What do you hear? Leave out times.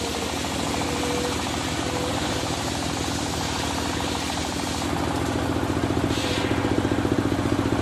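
Engine of a portable circular sawmill running steadily.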